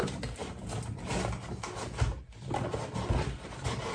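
Cardboard packaging rustling and scraping as pieces are handled and lifted out of a box, with a brief pause about two and a half seconds in.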